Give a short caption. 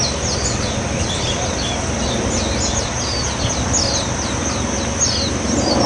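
Outdoor ambience with many small birds chirping and twittering throughout, short quick calls over a steady background.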